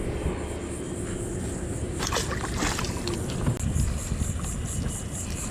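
Steady low rumble of wind and water around a small fishing boat, with a few sharp knocks and clicks from about two seconds in.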